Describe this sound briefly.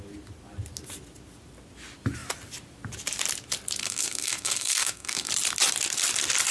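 Foil wrapper of a Panini Select trading-card pack being torn open and crinkled.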